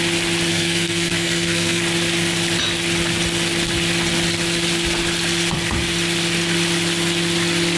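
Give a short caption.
Eggs frying in hot oil in a frying pan, with a steady sizzle and a few faint ticks.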